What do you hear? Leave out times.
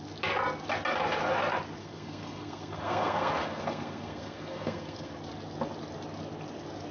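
A kitchen utensil stirring and scraping in a dish of food.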